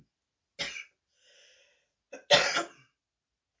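A woman coughing: a short cough about a second in, then a louder cough about two and a half seconds in.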